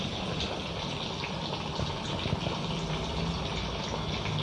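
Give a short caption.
Masala-coated fish frying in hot oil, a steady sizzle with many small crackles and pops, as the fish finishes cooking.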